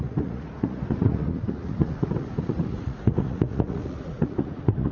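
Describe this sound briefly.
Aerial firework shells bursting in a rapid, irregular run of booms and cracks, over the low rumble of wind on the microphone.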